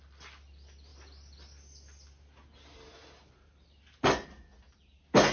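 Two loud knocks about a second apart as a freshly sawn timber is lifted and set back down against the sawmill's steel bed. A bird chirps faintly a couple of seconds before.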